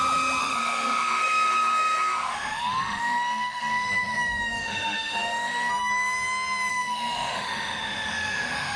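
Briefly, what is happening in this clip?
Fire engine sirens wailing up and down, several at once, over a steady low air horn blast, all loud.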